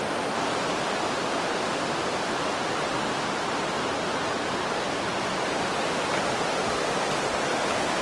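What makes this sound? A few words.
river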